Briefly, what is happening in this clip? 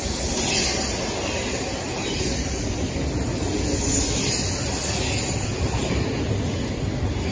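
Double-stack intermodal container cars of a freight train rolling past close by: steady wheel-on-rail noise that carries on without a break.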